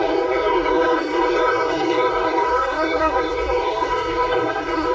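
Locomotive air horn sounding one long, steady blast of several notes at once as the train approaches.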